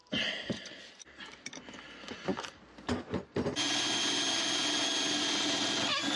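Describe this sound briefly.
A series of knocks and clinks as an adjustable spanner works the metal plumbing fittings.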